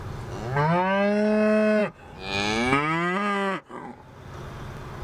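A cow mooing twice, two long moos one after the other, each rising at the start, holding its pitch, then dropping away at the end.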